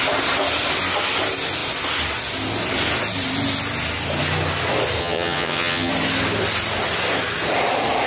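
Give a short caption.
Self-serve car wash pressure wand spraying a steady, hissing jet of soapy water onto a car's body panels.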